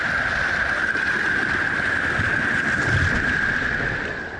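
Water slide's water flow rushing close to the camera, a loud steady hiss that eases off near the end.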